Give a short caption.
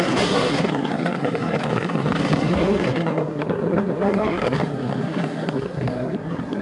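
Wind rushing over the microphone of a moving motorcycle, with the engine running underneath.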